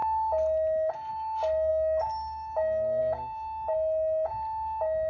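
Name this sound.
crossing siren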